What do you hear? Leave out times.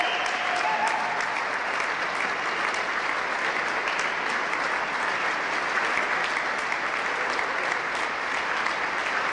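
Audience applauding steadily: dense, even clapping throughout.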